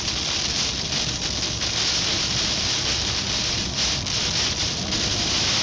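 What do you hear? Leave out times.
Heavy rain hitting a moving car's roof and windscreen, heard inside the cabin as a loud, steady hiss over the car's road noise.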